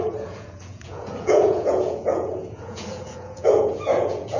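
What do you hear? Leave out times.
Dog barking.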